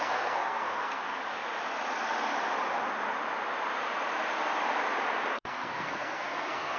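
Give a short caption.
Trams running with street traffic around them.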